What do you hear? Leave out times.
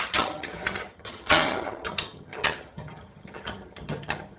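Hands working in an electrical cabinet: irregular clicks, knocks and rustles as wires are pushed into the plastic cable duct and cables are pulled along, with a few short pauses.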